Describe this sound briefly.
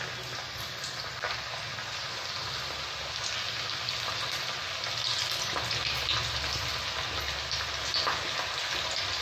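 Gram-flour batter pakoras of cabbage and onion deep-frying in hot oil in a kadhai: a steady sizzle with many small crackling pops.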